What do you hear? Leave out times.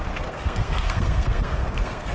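Rio Grande river water rushing steadily.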